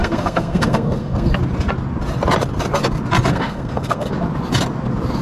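Roof tiles clacking and scraping as they are handled and set in place on the battens: a few short sharp knocks, the loudest about halfway through and near the end, over a steady low background rumble.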